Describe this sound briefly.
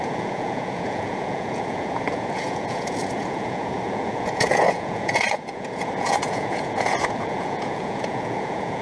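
Mountain river rushing steadily.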